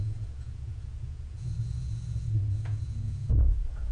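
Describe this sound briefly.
Daytona 3-ton low-profile hydraulic floor jack being let down, its lift arm and saddle lowering over a low hum, with two clunks.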